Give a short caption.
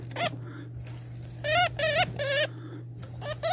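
Hamster squeaking.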